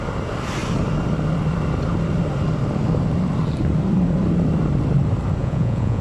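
Engine drone and wind noise from a vehicle on the move, the low drone swelling slightly about halfway through, with wind rushing over the microphone.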